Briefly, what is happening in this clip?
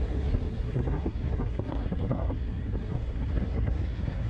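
Wind buffeting the microphone over the steady low rumble of a car driving.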